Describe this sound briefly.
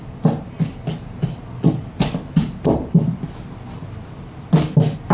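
Hands pressing and patting wholemeal bread dough flat on a silicone mat over a wooden counter, giving a run of irregular soft knocks and thumps.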